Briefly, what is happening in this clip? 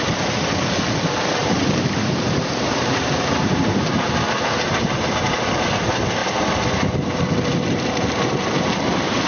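Rescue helicopter lifting off and climbing away overhead, its rotor and engines running at a steady loud level with a fast, even rotor beat and a thin steady whine.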